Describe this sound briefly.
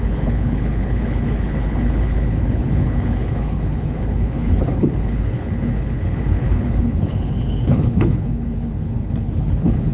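Engine and road noise of a moving road vehicle: a steady low drone, with a faint high whine that comes and goes and a few brief knocks.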